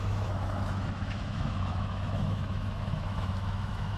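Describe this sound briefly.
Tractor diesel engines running steadily in the field.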